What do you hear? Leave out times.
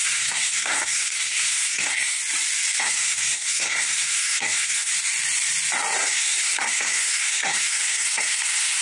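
Diced green capsicum and onion sizzling in hot oil in a kadai while being sautéed.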